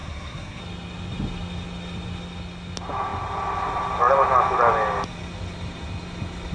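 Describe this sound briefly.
Steady jet airliner noise with a low steady hum.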